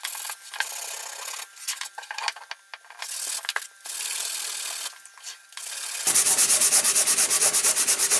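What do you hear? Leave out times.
Sandpaper rubbed back and forth by hand on a wooden acoustic guitar bridge, cleaning the gluing surface after the bridge lifted off. The strokes are uneven, with short pauses.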